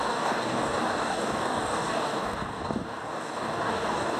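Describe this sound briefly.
Scania truck's diesel engine running as it slowly hauls a double-trailer rig.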